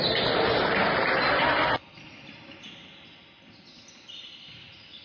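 Indoor basketball game sound: loud, dense noise from players and spectators in the hall. It cuts off abruptly about two seconds in, leaving much quieter hall sound with faint ball bounces and thuds.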